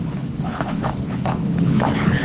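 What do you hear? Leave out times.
Marker writing on a whiteboard: a series of short separate scratching strokes as Arabic letters are written out.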